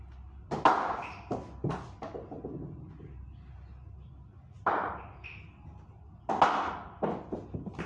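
Sharp knocks of a cricket ball against a wooden cricket bat and the hard tiled floor and walls. The loudest come about half a second in, about four and a half seconds in and about six and a half seconds in, each followed by several quicker, smaller knocks as the ball bounces.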